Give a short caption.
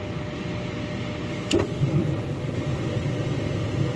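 Gas furnace burners being shut off and relit several times.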